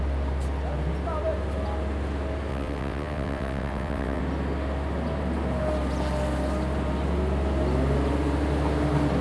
黃厝, Lieyu Township - Small village
Birds singing, Small village, Construction Sound
Zoom H2n MS +XY
福建省, Mainland - Taiwan Border